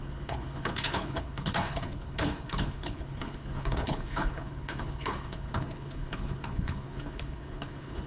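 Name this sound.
screwdriver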